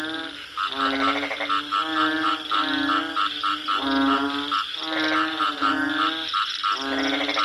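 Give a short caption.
A chorus of many frogs croaking, their repeated calls overlapping continuously with no break, over a steady high-pitched drone.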